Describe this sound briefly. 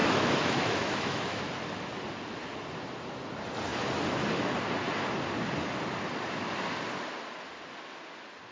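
Ocean surf: waves breaking and washing in two long swells.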